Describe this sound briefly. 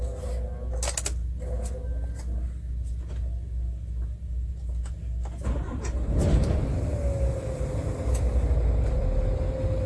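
Scania R410 truck's 13-litre inline-six diesel, heard from inside the cab.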